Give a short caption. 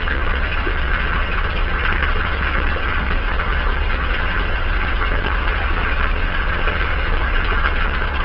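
Steady low hum and hiss with no distinct events: the background noise of an outdoor night camera's microphone, with no sound from the feeding fox or the cat standing out.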